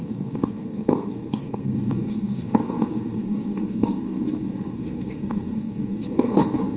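Tennis ball being hit with rackets and bouncing during a practice rally: sharp pops every second or two, the loudest near the end, over steady low background noise.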